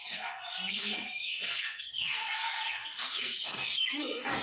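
Chickens clucking and calling, a busy run of short, high calls that fall in pitch.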